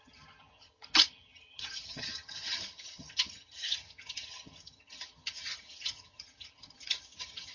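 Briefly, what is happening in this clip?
A hand stirring live crabs in a plastic bucket of shallow water: splashing and sloshing, with many small clicks and scratches of crab shells and legs against each other and the bucket.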